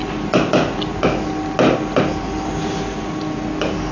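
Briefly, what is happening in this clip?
A pen tapping and scraping on an interactive board's screen during drawing and writing: about ten sharp, irregular taps.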